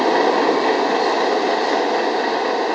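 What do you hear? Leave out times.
New York City Subway R68-series train running through the station.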